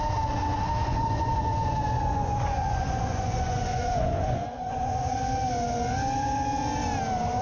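FPV quadcopter's brushless motors (HGLRC Aeolus 2306.5, 1900 kV) spinning Gemfan Hurricane 51433 tri-blade props, giving a steady high whine whose pitch rises and falls a little with the throttle, over a low rumble. About halfway through the whine drops briefly and then picks up again.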